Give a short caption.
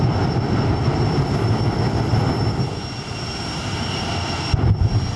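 Jet dragster's turbine engine running with a steady high whine.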